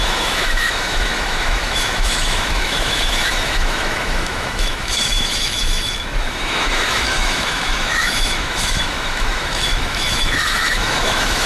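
A Penn spinning reel being cranked steadily under load as a hooked fish is reeled in, its gears whirring and ticking, with a faint on-and-off high whine. Surf washes against the rocks underneath.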